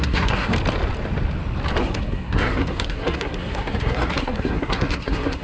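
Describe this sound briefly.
Electric mountain bike riding down a dirt singletrack: tyres rolling over the bumpy trail with frequent knocks and rattles from the bike, under a steady rumble of wind on the action camera's microphone.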